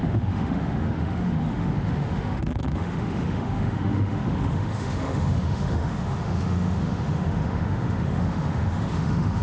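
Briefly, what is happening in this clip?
Steady road noise of a car driving on a freeway, heard from inside the car: a low, even rumble from the tyres and engine.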